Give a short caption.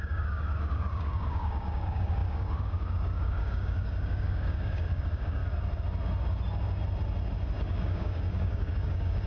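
Norfolk Southern diesel freight trains passing close by: a steady deep diesel rumble under the rolling noise of freight cars on the rails.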